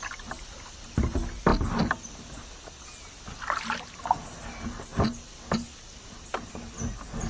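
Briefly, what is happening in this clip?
Knocks and thumps of a man climbing out of a plastic sit-on-top fishing kayak onto a muddy bank, his feet and paddle bumping the hull.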